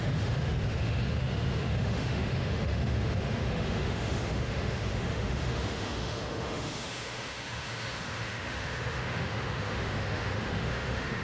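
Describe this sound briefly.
Double-stack intermodal container freight train rolling steadily past: a continuous rumble of wheels on rail.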